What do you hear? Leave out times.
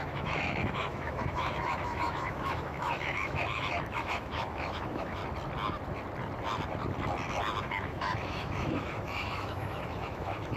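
A large flock of greater flamingos honking and chattering, many birds calling at once, with louder single calls standing out now and then.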